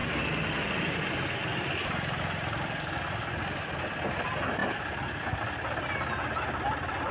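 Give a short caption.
John Deere 5405 tractors' diesel engines running as the tractors drive slowly on the road.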